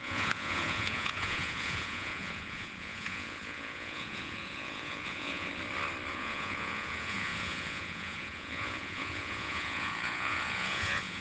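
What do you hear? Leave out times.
Honda 250 motocross bike's engine revving up and down as it is ridden hard around a dirt track, heard up close from on the bike. The level drops sharply for an instant a few times.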